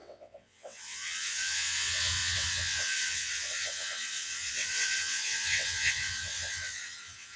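Handheld rotary tool with a small blue abrasive wheel: a few light clicks, then about a second and a half in the motor spins up to a steady whine that wavers as the wheel is worked against a small metal part, with a grinding hiss over it.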